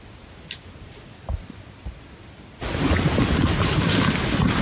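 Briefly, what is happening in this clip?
A backpack being handled and opened.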